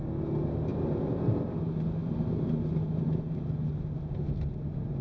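Renault Megane RS250's 2.0-litre turbocharged four-cylinder engine and exhaust running at fairly steady revs under way, heard from inside the cabin along with tyre and road rumble.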